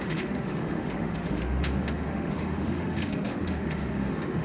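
A few light clicks and taps from a hand handling a motorcycle's exhaust heat shield and its bolts, over a steady low background rumble that swells twice.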